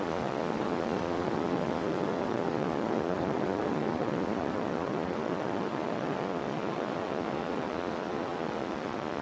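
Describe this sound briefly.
Sea surf breaking on the beach: a steady wash of waves that swells and eases slightly.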